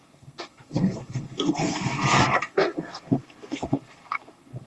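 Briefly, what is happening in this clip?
Cardboard gift-box lid being lifted off and handled: light scattered knocks and clicks.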